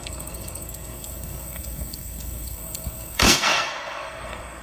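A single shot from a .357 J.P. Sauer & Sohn revolver firing a CCI Big 4 No. 4 shotshell, about three and a half seconds in, with a short echo trailing off after the crack.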